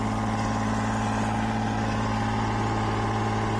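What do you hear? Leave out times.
Homemade 5-liter V12 racing engine idling steadily.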